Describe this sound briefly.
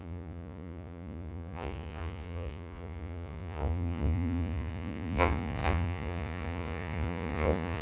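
Ex-Tokyu 5000 series "Aogaeru" electric railcar running past and moving away.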